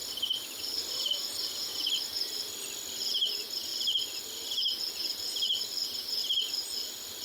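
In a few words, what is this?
cricket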